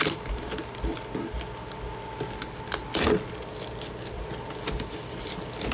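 Hands handling a cardboard Pokémon Elite Trainer Box: two short scrapes, one right at the start and one about two and a half seconds in, with light ticks and taps between.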